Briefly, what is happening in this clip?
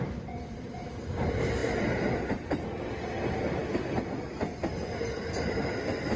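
Japanese level-crossing bell dinging at a steady, even pace as a JR East E129 series electric train approaches.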